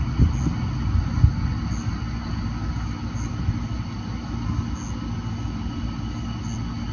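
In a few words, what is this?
insects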